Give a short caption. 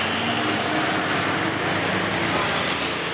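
Street traffic noise: motor vehicles passing on a city road in a steady wash of sound.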